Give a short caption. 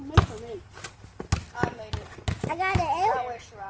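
A basketball bouncing on hard ground in single, irregularly spaced thuds, about a dozen in all, with children's voices in between.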